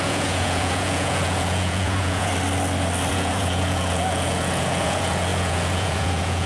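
Heavy diesel truck engine running at low revs, a steady deep drone that holds even throughout.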